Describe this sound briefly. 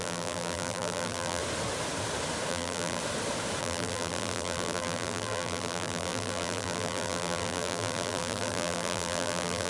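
River water rushing down cascades between rock ledges. It is a steady noise of falling water that grows gradually louder as the cascade comes nearer.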